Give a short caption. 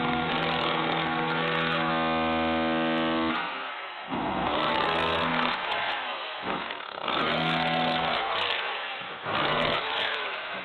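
Corded electric demolition hammer chiselling through floor tile and concrete to open up to a leaking water pipe.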